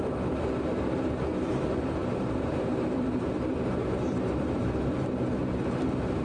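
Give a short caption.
Cabin sound of a DHC-8 Q400's Pratt & Whitney Canada PW150A turboprop and propeller during taxi, heard from a window seat beside the engine: a steady drone made of several even, unchanging tones.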